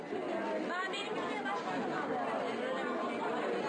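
Crowd chatter: many people talking at once in a large room, voices overlapping with no single speaker standing out.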